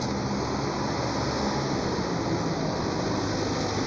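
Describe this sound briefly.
Steady street noise with the low, even hum of a motor vehicle's engine running close by, its pitch shifting slowly.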